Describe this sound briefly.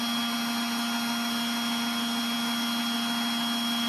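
FABtotum Personal Fabricator's milling spindle running steadily with a constant hum and high whine, a 0.1 mm engraving bit cutting isolation traces into a copper-clad PCB at slow feed.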